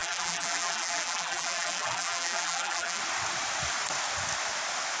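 Steady rush of flowing water at a small river cascade, with a couple of short sharp clicks near the end.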